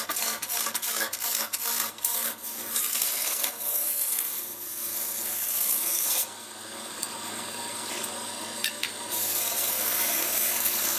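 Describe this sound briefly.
Wood lathe spinning while a hand-held chisel cuts a wooden blank.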